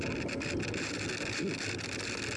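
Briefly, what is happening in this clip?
Steady wind rushing over the microphone of a camera on a moving bicycle, with the rolling rumble of the tyres on the tarmac road.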